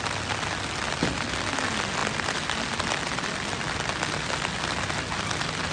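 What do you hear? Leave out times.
Steady rain pattering, a dense hiss of fine drop ticks, with a faint low hum underneath for much of it.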